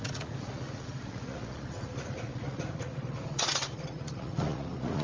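A small engine idling steadily with a low, pulsing hum, with scattered clicks and a short, loud clatter about three and a half seconds in.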